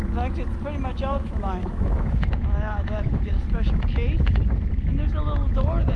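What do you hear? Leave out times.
Steady low rumble of wind on a GoPro's microphone and road noise from a recumbent trike in motion, with a woman talking over it.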